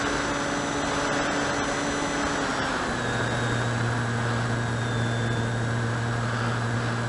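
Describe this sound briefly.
Electric motor and propeller of an AXN foam RC plane, heard through its onboard camera in the airstream: a steady motor whine over wind rush.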